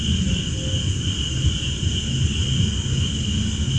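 Steady, high-pitched insect chirring, over a low, uneven rumble.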